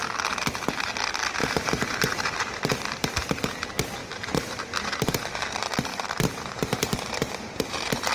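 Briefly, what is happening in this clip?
Festival fireworks display.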